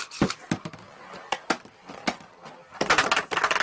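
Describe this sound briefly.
Two Beyblade metal-wheel spinning tops battling in a plastic stadium.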